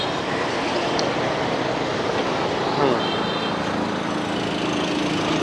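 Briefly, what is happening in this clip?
Busy street ambience: a steady run of motorbike engines passing close by, with voices of people talking in the background.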